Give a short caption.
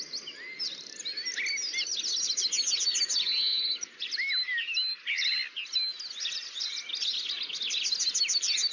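Several songbirds singing together: overlapping high chirps and fast rattling trills, with a faint hiss of background noise underneath.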